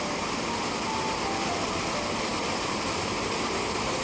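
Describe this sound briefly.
Small waterfall in a rocky stream, white water pouring over rocks into a pool with a steady, even rushing.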